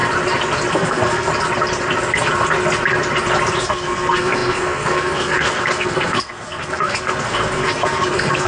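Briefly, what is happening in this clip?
Water running into a front-loading washing machine's drum as it fills, heard from inside the drum: a steady rush of water with a steady hum underneath.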